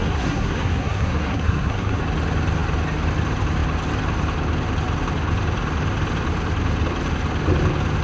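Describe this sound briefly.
Heavy engine of harbour craft or machinery running steadily.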